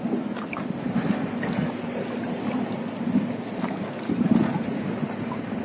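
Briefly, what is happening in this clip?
Wet fishing net being hauled by hand into a small boat: water splashing and dripping.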